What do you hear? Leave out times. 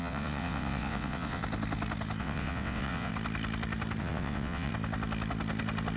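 Bell UH-1 Huey helicopter running on the ground before takeoff, its main rotor giving a fast, steady chop over the steady hum of the turbine.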